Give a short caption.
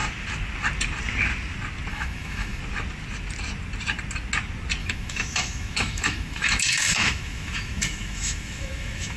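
Scattered light clicks and metallic taps from a screwdriver and hands working at the metal mainboard bay of an inkjet printer, as screws and parts are removed.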